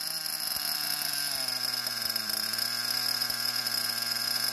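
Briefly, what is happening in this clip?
SH .21 two-stroke nitro glow engine running rich.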